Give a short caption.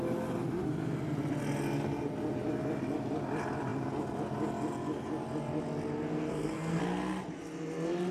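A pack of compact speedcars racing, several engines at once, their notes rising and falling as the cars come past and lift off and accelerate through the turns.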